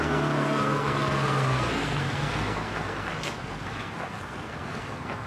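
A taxi's engine pulls away: its note rises over the first two seconds, then the car's sound fades steadily as it drives off.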